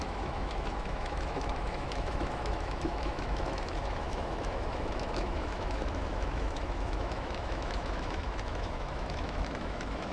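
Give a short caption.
HO-scale model trains running on a layout, a steady rumbling noise throughout.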